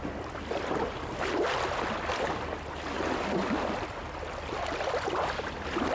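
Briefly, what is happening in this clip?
Ocean surf breaking on a sandy beach.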